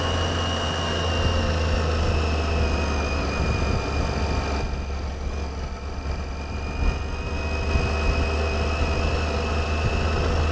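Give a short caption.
Motorcycle engine running steadily at low speed, a low drone heard from the camera's own bike, with a thin high whine above it.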